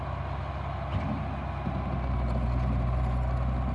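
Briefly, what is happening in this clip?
Bobcat T200 compact track loader running with a steady low engine drone.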